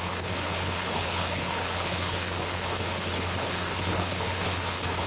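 Boat engine running steadily at speed, a low even hum under a loud rush of water and spray along the hull.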